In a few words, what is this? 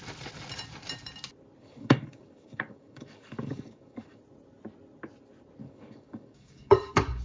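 spatula and bowl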